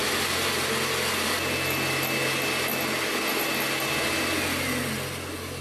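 Electric hand mixer running steadily, its twin wire beaters whipping egg whites into stiff foam; the motor's pitch shifts slightly about one and a half seconds in.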